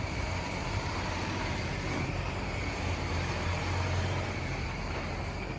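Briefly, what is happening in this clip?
Semi truck with a trailer driving past.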